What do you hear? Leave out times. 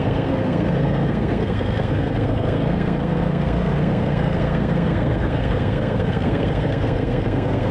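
Two Tillotson small engines of a home-built go-kart running under throttle, their note rising and falling a little as the kart drives along a gravel trail, with tyre and gravel noise.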